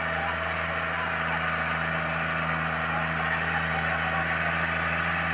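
Diesel tractor engine running steadily under heavy load as it pulls a disc plough through the soil, a loud, even drone.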